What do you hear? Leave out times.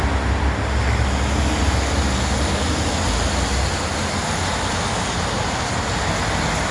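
Road traffic driving through a multi-lane intersection on wet pavement: car engines and tyres on the wet road over a steady low rumble.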